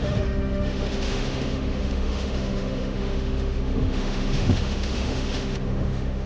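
Hurricane rain and wind hissing, swelling and easing in gusts, over a steady droning tone underneath.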